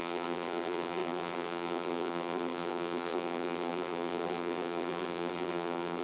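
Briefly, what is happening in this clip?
Large gas burner flame burning with a steady rushing noise while sterling silver is melted.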